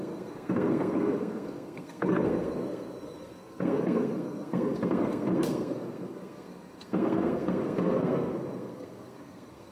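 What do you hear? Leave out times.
Fireworks shells bursting about 1.3 km away.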